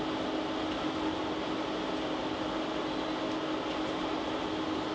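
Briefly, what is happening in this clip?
Okuma CNC turning center running and cutting a turned part under coolant spray: a steady mechanical whir with a constant hum and a lower tone that comes and goes.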